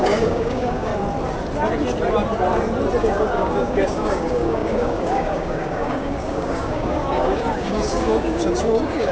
The protest in Istanbul still continue, everyday police water cannon trucks and several squadron of policemen over-equiped are positionned in Istiklal .
Istiklal street is one of the more frequented street in Istanbul, activist are screaming their dissatisfaction and are backed by the rest of the people.
Beyoğlu/Istanbul Province, Turkey, August 2013